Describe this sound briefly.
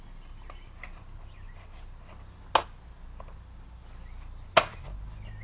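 Hard plastic clicks from the cover of a Stihl AutoCut C 25-2 trimmer head as it is pressed onto the spool housing and its tabs snap into place. There are three sharp clicks.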